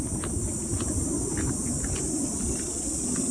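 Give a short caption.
Steady high-pitched insect chorus buzzing, with light footsteps crunching on a dirt trail at walking pace and a low rumble on the microphone.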